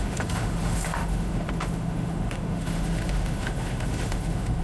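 Steady low hum of a car's engine and road noise heard inside the cabin, with a few small clicks and rustles of things being handled about one, two and two and a half seconds in.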